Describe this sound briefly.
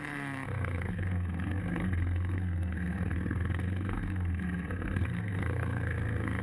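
Dual-sport motorcycle engine running while being ridden. Its pitch falls and rises with the throttle and gear changes.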